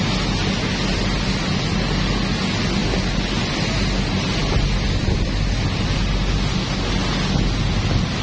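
Riverboat under way: the steady low drone of its engine under a constant rush of water along the hull and wind on the microphone.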